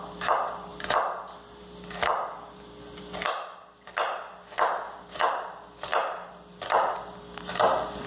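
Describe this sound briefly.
Kitchen knife dicing a green bell pepper on a wooden cutting board.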